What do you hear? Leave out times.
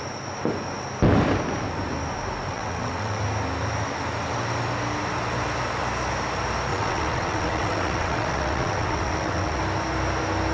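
A Joso Line diesel railcar pulls out of the station.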